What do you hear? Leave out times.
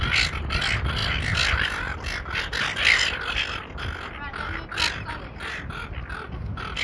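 A flock of seagulls squawking and crying over one another, with wind rumbling on the microphone.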